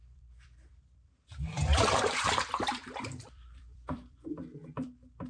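A loud rushing, rustling noise lasting about two seconds, then paper towel rustling with soft taps as a sheet is laid over raw shrimp and pressed down by hand to dry them.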